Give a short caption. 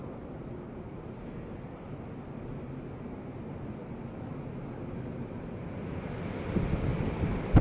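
Metro train's motors whining.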